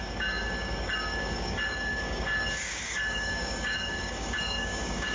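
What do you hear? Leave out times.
EMD F59PHI diesel locomotive running as it eases up to couple to a passenger car.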